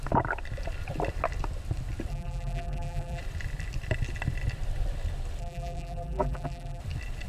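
Muffled water noise around a GoPro camera held in the sea, with a steady low rumble and scattered knocks, the loudest about half a second in.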